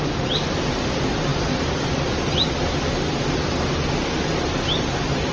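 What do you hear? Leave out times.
Mountain stream rushing steadily over rocks.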